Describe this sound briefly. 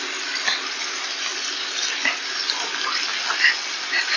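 Sliced meat frying in a frying pan.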